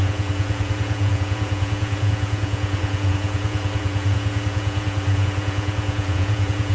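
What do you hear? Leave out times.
Steady low electrical hum with a rapid, even pulsing and a faint higher tone over it: the background noise of an air traffic control radio recording between transmissions.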